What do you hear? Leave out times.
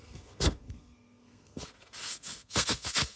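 Hand tools working on a gyroplane's rotor-mast fittings.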